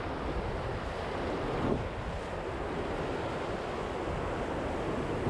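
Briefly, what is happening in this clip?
Steady rushing whitewater of river rapids around a drift boat, with wind buffeting the microphone.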